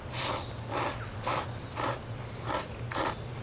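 People slurping soba noodles, a run of short sucking slurps about two a second, six or so in all.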